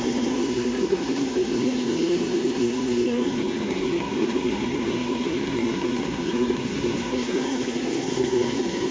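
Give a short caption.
Work Sharp electric belt sharpener running with a steady motor-and-belt hum as the steel paper-cutter blade is run across the abrasive belt to sharpen its slight bevel.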